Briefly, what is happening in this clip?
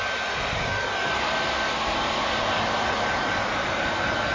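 Hair dryer blowing air over a freshly painted motorcycle fairing to dry the paint: a steady rush of air with a steady high whine.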